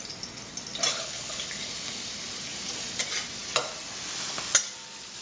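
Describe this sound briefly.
Knife chopping a red onion on a cutting board, in irregular sharp knocks, over the steady sizzle of onions frying in oil.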